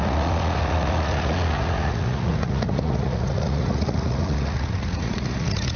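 Racing ride-on lawnmower's engine running under the driver at speed; about one and a half seconds in its steady note drops away as the mower slows into a corner, with occasional sharp rattles from the chassis on the dirt track.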